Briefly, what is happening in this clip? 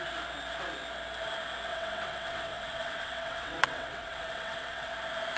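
Stainless-steel drum mixer turning with its inverter-controlled electric drive running, a steady whine over a noisy hiss as shredded vegetable salad tumbles inside the drum. Three sharp clicks come at irregular intervals.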